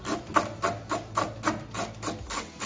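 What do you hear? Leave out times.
Hand ratchet on a socket extension being worked back and forth to back out a bolt.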